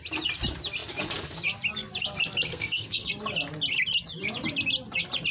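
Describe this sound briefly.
A group of young chicks peeping continuously, many rapid, short, high falling calls, with wings flapping as they are handled and put into a cage.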